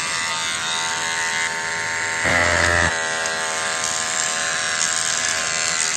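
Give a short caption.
Baorun P2 pet hair trimmer buzzing steadily as it clips the fur on a dog's paw.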